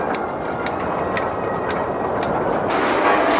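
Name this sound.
egg processing machine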